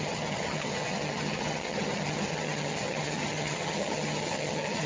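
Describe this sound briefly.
Steady rushing of a fast-flowing stream.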